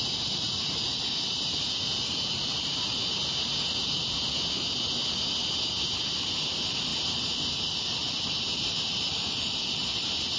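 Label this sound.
insects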